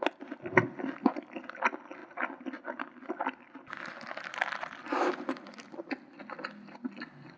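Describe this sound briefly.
Close-miked chewing of McDonald's french fries, with many small, irregular crisp crunches.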